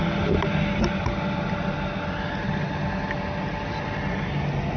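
Steady hum inside a parked car's cabin, its engine and air conditioning running. Three sharp clicks and knocks in the first second and a half as the phone camera is handled.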